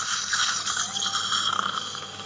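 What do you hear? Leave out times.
Steady hiss of surgical suction and irrigation spray during dental implant drilling through a metal drill guide.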